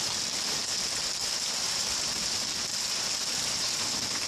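Thunderstorm rain falling steadily on a wet street: an even hiss with scattered drop ticks, and one brief louder sound right at the start.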